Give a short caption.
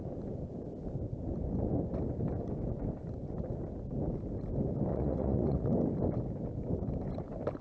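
Downhill mountain bike rattling and clattering steadily as it runs fast over a rocky trail, with short clicks from tyres hitting stones and the bike's chain and frame.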